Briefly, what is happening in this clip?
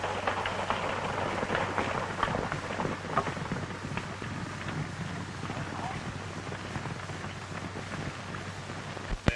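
A steady low hum with a few faint clicks.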